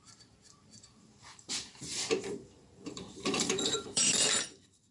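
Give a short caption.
Light metallic clinks and scrapes as a turned metal ring is handled and taken out of a lathe's three-jaw chuck.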